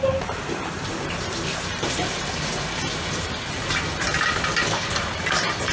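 A dog lapping water from a stainless-steel bowl. Quick wet laps start about three and a half seconds in, at roughly four to five a second.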